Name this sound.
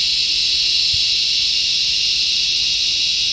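insects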